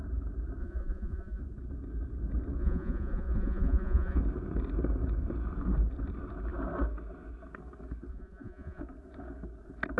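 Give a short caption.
Steady low rumble of wind buffeting the microphone of a camera moving along a gravel path, with a few sharp clicks and rattles.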